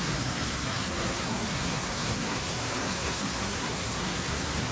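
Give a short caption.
A large waterfall plunging onto rock, heard up close: a loud, steady rush of falling water and spray.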